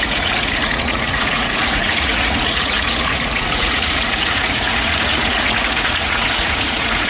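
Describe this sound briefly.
Chicken wings deep-frying in oil at about 355°F in a Dutch oven.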